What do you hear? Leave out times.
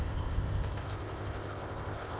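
Engine running steadily while a loaded conveyor carries loose dirt.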